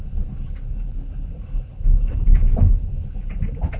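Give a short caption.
Inside a moving passenger train carriage: a steady low rumble from the running gear.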